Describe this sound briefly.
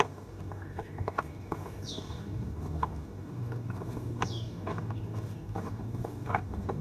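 Irregular light clicks and taps as a hand screws the plastic wing nut down on a Perodua Kancil's round air filter housing lid until it is tight.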